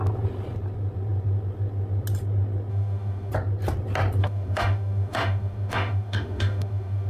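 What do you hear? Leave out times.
Metal spoon stirring ice cubes in a glass mason jar of lemonade, giving scattered clinks of ice and spoon against the glass.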